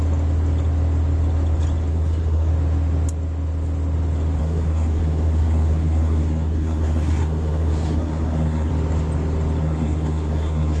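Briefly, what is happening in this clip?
Van engine and tyre noise heard from inside the cabin while driving, a steady low drone.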